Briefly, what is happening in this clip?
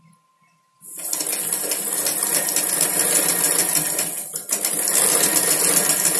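Sewing machine stitching a patch onto fabric in long runs.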